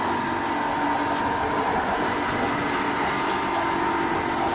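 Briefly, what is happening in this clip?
Electric high-pressure washer running, its pump humming under the loud hiss of the water jet spraying a diesel engine block clean.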